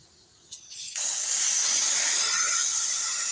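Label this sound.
hiss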